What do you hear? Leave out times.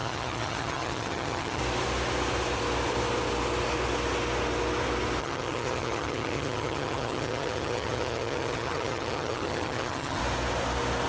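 Water pump running steadily on the new supply line: a constant hum with one steady whining tone over a wide rushing noise.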